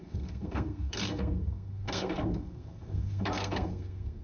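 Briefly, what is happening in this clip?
Ratchet wrench clicking as a bolt on a bay-door strut bracket is tightened.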